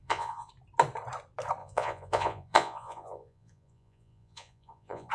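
A spoon beating thick besan (gram-flour) batter in a bowl, in quick separate strokes of about three a second. The beating pauses for about a second and a half midway, then starts again near the end.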